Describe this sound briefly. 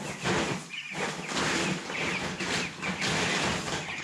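A flock of young Cornish Cross broiler chicks peeping continuously in short high chirps, broken by several loud rustles and knocks.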